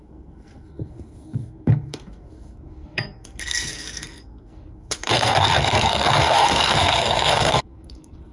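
A few clicks, then coffee beans rattling into the metal hopper of a hand-crank coffee grinder. This is followed by about two and a half seconds of loud grinding that starts and stops abruptly.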